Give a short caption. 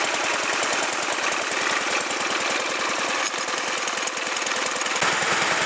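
1935 International Harvester LB single-cylinder, hopper-cooled engine running steadily, a fast, even string of exhaust beats.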